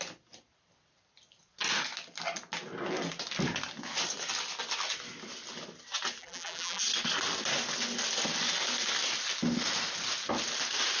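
Thin plastic shrink-wrap film being torn off a cardboard game box and crumpled in the hands: a dense crinkling crackle that starts about one and a half seconds in, with a single sharp, louder knock about three and a half seconds in.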